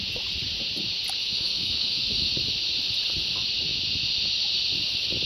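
Steady high-pitched drone of an insect chorus, with faint low rustling underneath.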